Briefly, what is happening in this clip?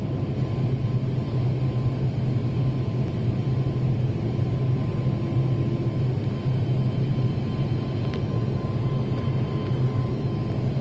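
A high-wing turboprop airliner's engines running steadily, heard from inside the cabin while the aircraft holds on the runway before the takeoff roll. The sound is a loud, even drone with a strong low hum and a faint steady whine above it.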